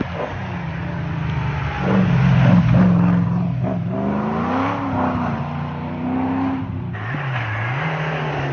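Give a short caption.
Historic rally car engines passing one after another on a wet tarmac stage, each dropping in pitch as the car brakes for the chicane and rising again as it accelerates away.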